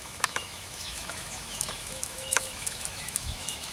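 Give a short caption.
Outdoor ambience of birds chirping and calling, with a few sharp clicks.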